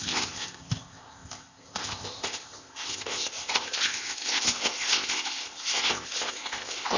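Plastic and cardboard packaging rustling and crinkling as parts are handled in the box, in irregular short crackles.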